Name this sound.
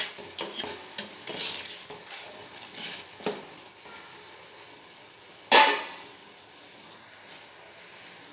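pot stirring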